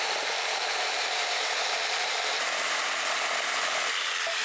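Corded jigsaw running steadily as its blade saws through a poplar board on a 10-degree bevel cross cut.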